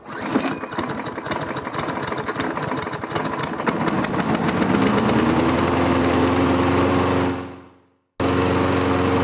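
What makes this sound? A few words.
lawn mower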